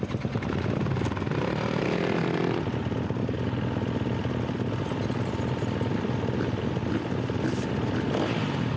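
Several dirt bike engines running together, with one revving up in pitch about one and a half seconds in.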